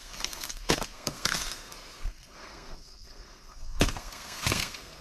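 Oil palm fronds being cut with a dodos, a long-poled pruning chisel: irregular sharp chops and knocks among rustling leaves, the clearest about four seconds in and near the end.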